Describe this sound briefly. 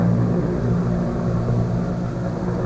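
Helicopter flying overhead at a distance: a steady low rumble of engine and rotor.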